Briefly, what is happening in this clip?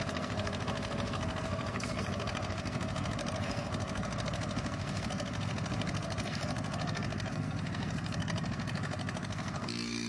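Vintage tractor engines running with a rough, pulsing sound.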